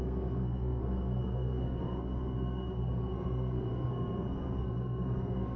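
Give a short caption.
Kintetsu 3200-series electric train with an early Mitsubishi GTO-VVVF inverter, heard from inside the car while running: a steady rumble of wheels on rail with a constant high whine that sinks slightly in pitch.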